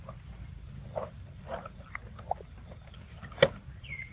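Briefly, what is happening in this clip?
A macaque chewing soft papaya up close: a scatter of short, wet smacking clicks.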